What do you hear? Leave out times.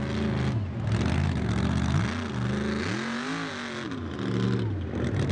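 A mega mud truck's engine revving up and down in surges as the truck drives through mud. The pitch climbs and drops several times.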